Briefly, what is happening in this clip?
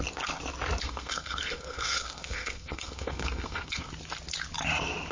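A person chewing spicy napa cabbage kimchi with rice and roasted seaweed close to the microphone, with many sharp, wet crunches all the way through.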